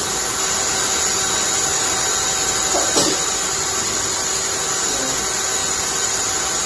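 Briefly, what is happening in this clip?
Cordless drill running steadily at constant speed, spinning a homemade centrifuge rotor of wooden discs on a threaded rod: an even motor whine. A single brief knock comes late on.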